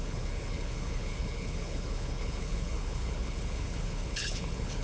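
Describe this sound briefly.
Steady loud drone of running engine-room machinery.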